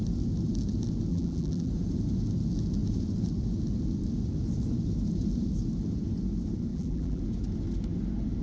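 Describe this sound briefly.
Boeing 737-900ER rolling out along the runway after touchdown, heard inside the cabin: a steady, loud, low rumble of engines and wheels on the runway.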